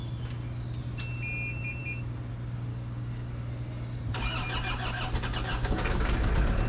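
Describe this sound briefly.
Kubota KX161 mini excavator's diesel engine being started: a few short warning beeps.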